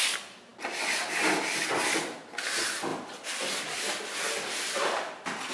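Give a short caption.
Sandpaper rubbed by hand around the inside of a VW Variant's brake drum, in runs of quick back-and-forth strokes with short pauses, to clean the drum surface so the seized brake will free up.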